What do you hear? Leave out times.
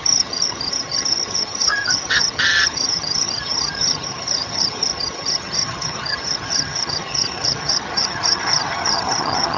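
Insect chirring.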